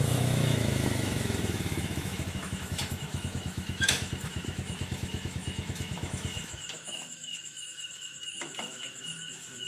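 Motorcycle engine running as it pulls up, then idling with an even beat before it is switched off about six and a half seconds in. A sharp click sounds about four seconds in.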